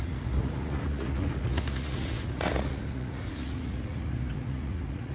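Construction machinery engine running with a steady low rumble, with a short clatter about two and a half seconds in and a steady hum joining about three seconds in.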